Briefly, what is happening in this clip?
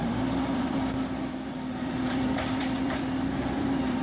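Automated side-loader garbage truck running.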